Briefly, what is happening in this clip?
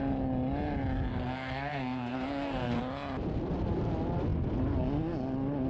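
Engines of Volkswagen Beetle-bodied off-road race cars running hard.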